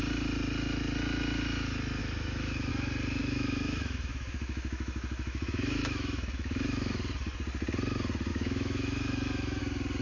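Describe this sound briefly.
Motorcycle engine running on an off-road ride.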